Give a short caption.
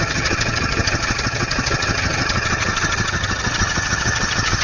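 Original Stanley steam car two-cylinder engine running steadily on compressed air, with a fast, even patter of exhaust beats and mechanical clatter.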